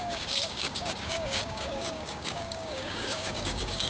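Pocket knife scoring the rough, sandpapery rind of a ripe mamey sapote: faint short scratching strokes of the blade through the skin. Behind it, a distant animal gives faint, short calls several times.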